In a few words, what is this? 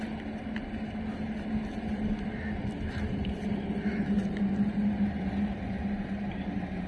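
engine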